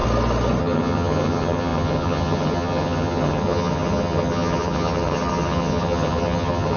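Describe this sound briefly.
Diesel engine of a JCB 3DX backhoe loader running steadily while it digs and loads soil into a tractor trolley.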